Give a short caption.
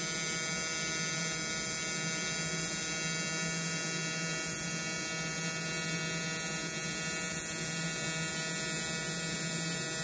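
TIG welding arc from an Everlast Typhoon 230 inverter welder, a steady buzzing hum made of many even tones.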